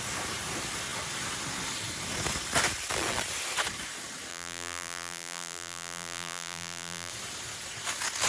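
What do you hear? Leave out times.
60,000 psi waterjet blasting with a loud, steady hiss onto the gear train of a water-powered chainsaw.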